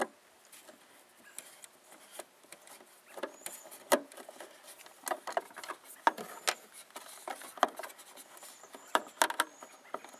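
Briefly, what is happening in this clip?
Phillips screwdriver working the screws out of the plastic license plate lamp lens on a 2007 Toyota Highlander: many irregular sharp clicks and small scrapes of the metal tip on the screws and of fingers on the plastic cover as it loosens.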